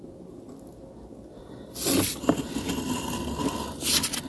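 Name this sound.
handling noise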